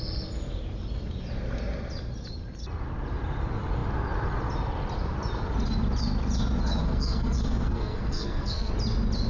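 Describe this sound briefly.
Knife and fork cutting steak on a plate, with scattered sharp clinks and scrapes.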